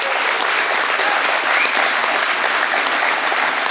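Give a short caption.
Conference audience applauding.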